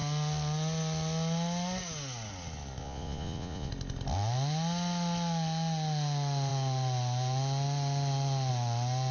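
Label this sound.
chainsaw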